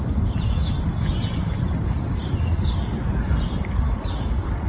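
Small birds chirping repeatedly, short high chirps every half second to a second, over a steady low outdoor rumble.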